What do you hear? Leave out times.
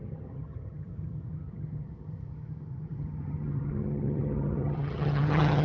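Supermarine Spitfire Mk.XVIII's 37-litre Rolls-Royce Griffon V12 engine and propeller during low passes.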